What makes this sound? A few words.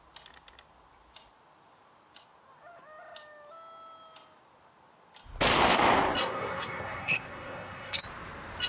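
rooster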